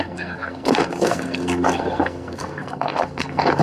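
Hiking boots crunching and scuffing on loose rock and gravel, stepping down a steep slope in sharp, irregular footfalls, with a steady low hum underneath.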